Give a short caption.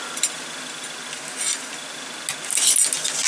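Light clicks and taps of small plastic wire connectors and model parts being handled.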